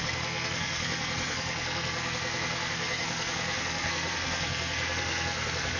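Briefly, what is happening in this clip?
Marine travel lift's engine running steadily while the hoist carries a motor cruiser in its slings.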